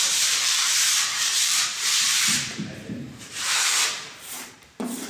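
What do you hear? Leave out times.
Sandpaper rubbed by hand over a plastered false ceiling in quick back-and-forth strokes, a steady rasping hiss.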